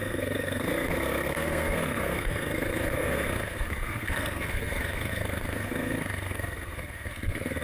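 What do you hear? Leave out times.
Dirt bike engine revving up and down as it is ridden over rough trail, with clatter and knocks from the bike over the bumps and a few sharp clicks.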